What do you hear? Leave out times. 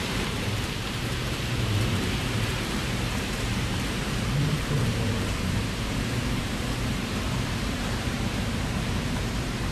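Steady, even hiss with a faint low rumble that swells and fades underneath: N-gauge model trains rolling along the layout's track.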